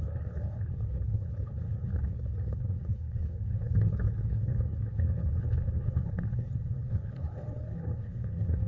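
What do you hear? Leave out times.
Subaru's flat-four boxer engine heard from inside the cabin while the car drifts, a deep muffled rumble that rises and falls with the throttle, with a few sharp clicks.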